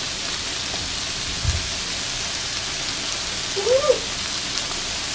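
Whole shrimp sizzling on a hot grill plate: a steady hiss with scattered small pops.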